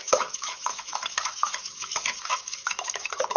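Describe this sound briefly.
Metal spoon beating raw eggs in a stainless steel bowl: rapid, irregular clicks and scrapes of the spoon against the bowl.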